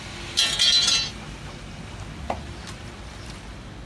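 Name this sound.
clatter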